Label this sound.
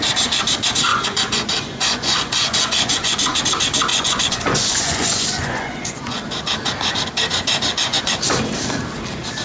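marker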